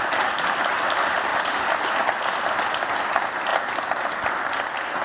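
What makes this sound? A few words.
applause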